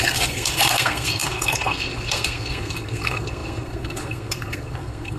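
Cold brew coffee poured from a bottle into a plastic cup over ice, a steady liquid pour with a few sharp clicks in the first couple of seconds.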